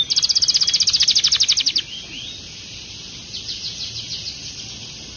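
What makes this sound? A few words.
canary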